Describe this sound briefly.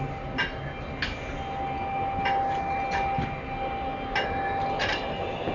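Wood-gas flare burning with a steady hum and whine, broken by about a dozen irregular sharp pops and clicks.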